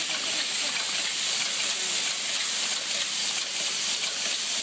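Vibratory bowl feeders rattling heaps of small metal zipper slider parts on zipper-slider assembly machines: a dense, steady, high metallic clatter that sounds almost like hiss.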